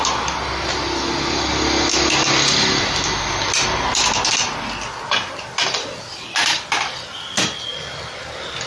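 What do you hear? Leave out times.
Irregular sharp clicks and knocks of hard parts being handled: a golf driver head and metal tools tapping and seating against a workshop clamping fixture.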